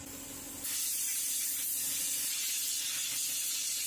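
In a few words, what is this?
air hose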